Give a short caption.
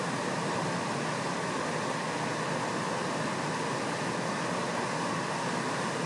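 Water pouring over a low concrete river weir: a steady, unbroken rush of flowing water.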